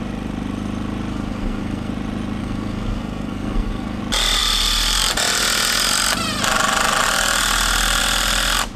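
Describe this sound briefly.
Power tools at work: a steady machine hum.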